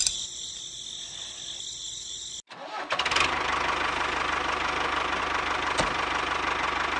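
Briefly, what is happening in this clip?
Small engine of a DIY mini tractor running steadily in several cut-together stretches.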